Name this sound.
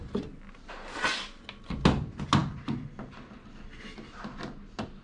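cordless drill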